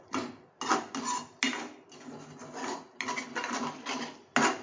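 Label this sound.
spoon and pan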